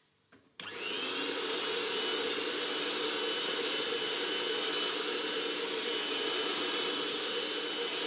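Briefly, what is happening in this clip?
A few short knocks.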